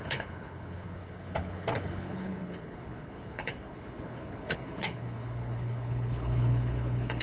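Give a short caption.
L-shaped steel lug wrench clicking and clinking on a car wheel's lug nuts as they are tightened by hand, in scattered sharp clicks.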